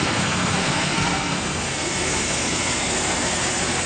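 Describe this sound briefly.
Band sawmill running steadily, its engine and blade sawing through a teak log in a dense, loud mechanical noise.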